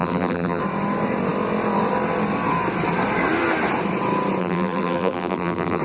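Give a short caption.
Side-by-side UTV engines running under load and revving up and down as the machines crawl up a steep, rutted dirt hill.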